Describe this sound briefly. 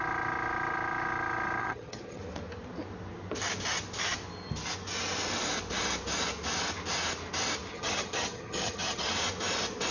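Airbrush spraying paint onto a crankbait blank in many short hissing bursts, in quick runs with a few brief pauses: light, gentle passes laying down a thin coat.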